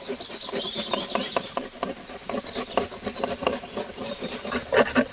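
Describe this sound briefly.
Two runs of rapid, even scraping or rubbing strokes.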